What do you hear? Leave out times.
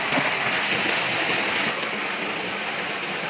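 Steady rush of running water.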